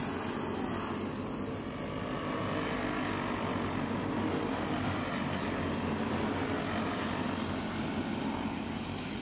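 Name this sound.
go-kart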